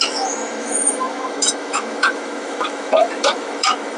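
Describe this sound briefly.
Ratchet socket wrench tightening a nut on a baler's chain-drive sprocket.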